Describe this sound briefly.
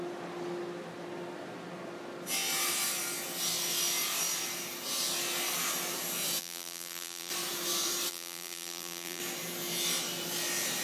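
Aluminium extrusion puller line running, with a steady machine hum.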